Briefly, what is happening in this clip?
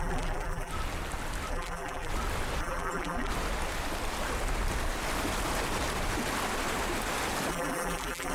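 Sea washing and surging around rocks on the shore, with wind buffeting the microphone as a low rumble.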